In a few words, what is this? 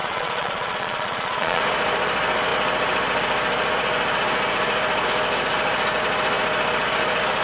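tractor engine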